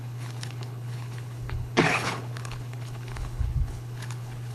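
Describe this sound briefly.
Hands crushing and crumbling reformed gym chalk blocks and discs in a tub of chalk chunks and powder: scattered small crunches and crackles.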